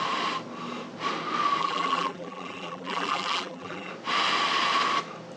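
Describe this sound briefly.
A man breathing noisily while eating.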